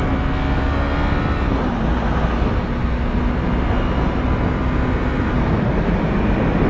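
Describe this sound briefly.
Yamaha YZF-R3's parallel-twin engine accelerating through the gears.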